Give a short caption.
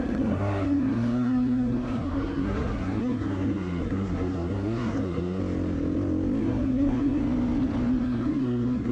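Motocross bike engine revving hard under load, its pitch climbing and dropping over and over with throttle and gear changes.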